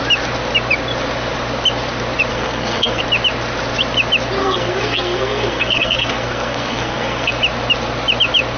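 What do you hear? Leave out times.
Baby chicks peeping: many short, high-pitched peeps scattered throughout, often in quick runs of three or four.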